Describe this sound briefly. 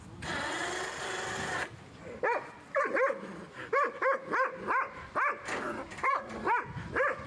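East Siberian Laika barking at a caged animal: rapid runs of short, sharp barks broken by brief pauses, with a few longer noisy bursts mixed in.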